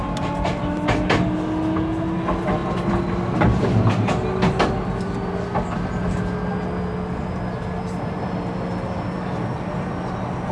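Keio 1000 series electric train heard from inside the car while accelerating. The VVVF inverter and traction motor whine in several tones that slowly rise in pitch, over a steady low hum. Sharp wheel clacks over rail joints come in the first half.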